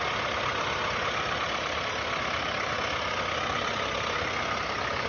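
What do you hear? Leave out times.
Ford 6600 tractor's three-cylinder diesel engine running steadily under load as it hauls a loaded trailer through mud.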